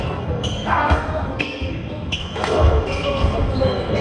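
Badminton doubles rally on a wooden indoor court: several sharp racket strikes on the shuttlecock, short high shoe squeaks and thuds of footwork on the floor, with players' voices in the hall.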